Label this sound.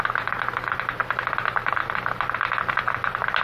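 mechanical keyboard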